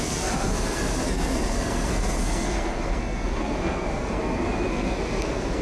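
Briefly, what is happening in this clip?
R68 subway train running out of the station into the tunnel with a steady rumble of wheels on rail.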